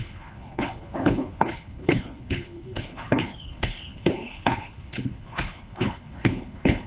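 Wooden pestle pounding a yellow kroeung spice paste in a heavy stone mortar: steady, evenly spaced thuds, about two a second.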